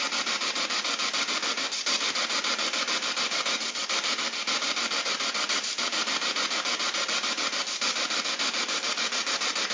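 Hissing static played through a JBL portable speaker, steady and loud, pulsing rapidly and evenly, with a brief dip about every two seconds.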